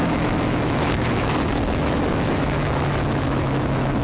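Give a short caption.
Suzuki LT-Z400 QuadSport quad's single-cylinder four-stroke engine running hard and loud, close up, revving up and down again and again as the throttle is worked.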